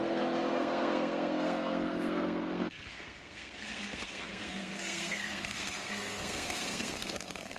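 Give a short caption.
Lancia Delta Integrale's turbocharged four-cylinder engine accelerating hard on a hill-climb course. The revs rise again and again and drop back at each gear change, and the sound changes abruptly at several edit cuts.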